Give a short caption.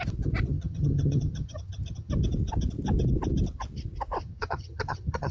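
Chukar partridge calling.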